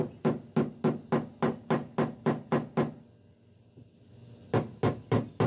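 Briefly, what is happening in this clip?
Hammer blows on a tape-wrapped wooden block held against a Buick's dented front fender, knocking the dent out.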